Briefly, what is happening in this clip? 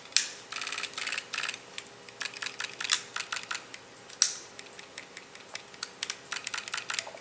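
Scattered sharp clicks and knocks of plastic and metal parts as an airsoft M4 rifle is handled and put back together, with a few short stretches of rapid rattling clicks. The rifle's battery and wiring are being packed into the stock.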